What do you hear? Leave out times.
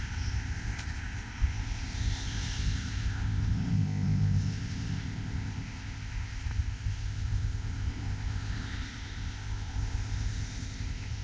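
Street traffic: several cars drive past one after another, their tyre and engine noise swelling and fading, over a constant heavy low rumble.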